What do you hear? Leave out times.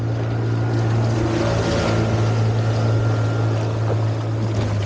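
Outboard motor on an inflatable dinghy running at speed: a steady low hum over rushing water and wind.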